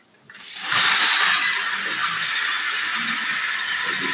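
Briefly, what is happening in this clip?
Battery-powered toy train engines running on plastic track: a steady whirring rattle of small geared motors and wheels.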